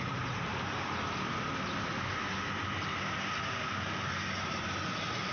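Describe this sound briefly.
Steady roadside traffic noise from cars, buses and trucks passing on a highway, with a faint steady whine running through it.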